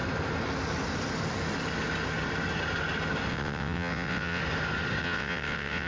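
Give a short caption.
Amtrak P42 diesel-electric locomotive running as it moves slowly along a yard track.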